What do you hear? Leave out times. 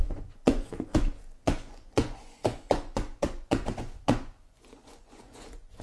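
A cardboard shipping case being opened and handled: flaps scraping and rustling, with a run of knocks and thumps as the case is turned over and the boxes inside shift against it.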